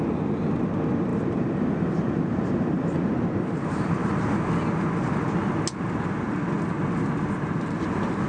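Steady cabin noise of an Airbus A320-200 in cruise flight: an even rush of airflow and engine noise, broken by a brief click about six seconds in where the recording cuts.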